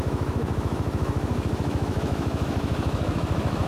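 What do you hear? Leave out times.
A small engine running steadily at an even speed, with a fast, regular beat.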